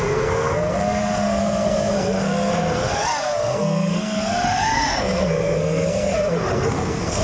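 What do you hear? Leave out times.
FPV racing quadcopter's four brushless motors (iFlight Xing-E 2207, 1800kv) spinning Nazgul 5043 propellers, heard through the on-board camera.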